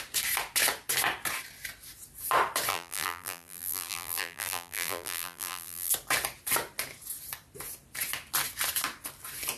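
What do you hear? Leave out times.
A deck of oracle cards being shuffled by hand: a steady run of quick snaps and flicks of card stock, with cards laid down on a cloth-covered table.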